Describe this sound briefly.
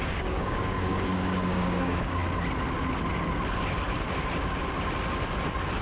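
Steady rush of traffic and road noise.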